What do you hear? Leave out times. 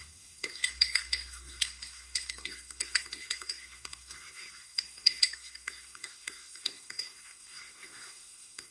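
Metal spoon stirring a thick mayonnaise-and-ketchup sauce in a small ceramic bowl, tapping and scraping against the sides in quick runs of clicks with short pauses between.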